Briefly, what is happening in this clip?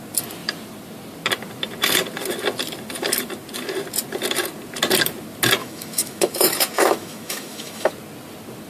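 Light metallic clicks and rattles from a key and tools being handled at a Lotus euro-profile lock cylinder held in a vise.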